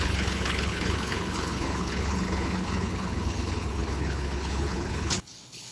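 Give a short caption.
Diesel farm tractor engine running steadily while towing a loaded trailer.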